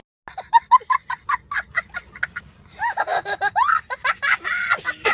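A young child laughing hard: quick high-pitched bursts of about five a second, then from about halfway through longer, swooping squeals of laughter.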